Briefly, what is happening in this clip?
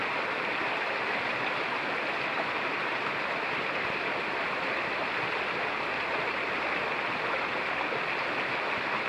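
Shallow rocky creek rushing and splashing over stones, a steady unbroken water sound. A single brief click late on.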